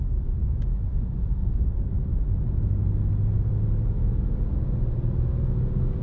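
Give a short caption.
Cabin sound of a BMW 325d E90's straight-six turbodiesel accelerating hard from about 80 to 120 km/h: a loud, heavy low rumble of engine and road noise, with a faint engine note slowly rising in pitch as the revs climb.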